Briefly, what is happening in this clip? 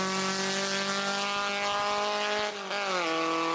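Race car engine at high revs climbing a hill-climb course, its pitch rising through the gears with several sharp drops at gear changes. Later the pitch falls again and again as the car slows into a bend.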